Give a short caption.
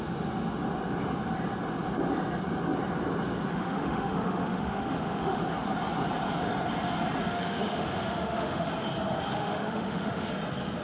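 Busan Metro Line 3 train running at speed, heard from inside the car.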